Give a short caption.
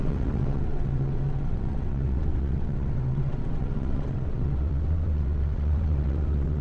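Heavy rigid truck's diesel engine heard from the cab.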